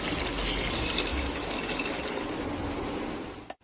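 Water being poured into a pressure cooker over dal and vegetables, a steady gush that grows quieter as the pour goes on and cuts off just before the end.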